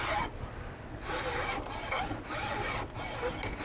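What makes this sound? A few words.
file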